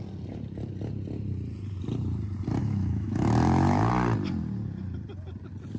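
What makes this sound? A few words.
dirt bike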